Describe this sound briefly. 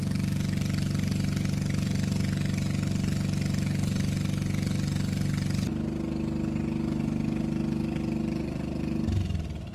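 An engine running steadily.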